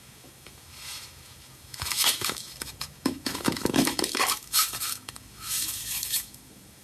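Thin plastic gem-shaped container crackling and clicking sharply as it is handled and opened, then a soft rustle of sequins sliding out of it onto slime.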